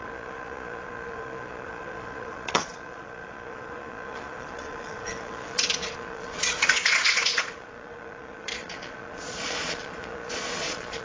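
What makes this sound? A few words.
aerosol spray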